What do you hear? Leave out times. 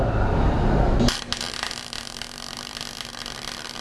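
Clinks and knocks of hand tools on the engine.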